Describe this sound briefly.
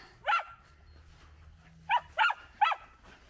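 Samoyed puppy barking in excited play.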